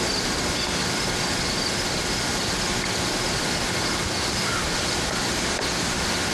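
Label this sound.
insects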